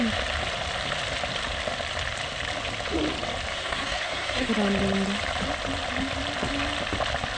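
Parboiled chicken pieces deep-frying in hot cooking oil in a wok, a steady dense sizzle dotted with small crackles and pops.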